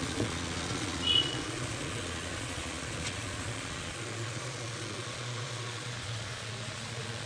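A steady low mechanical hum, with a short high ping about one and a half seconds in.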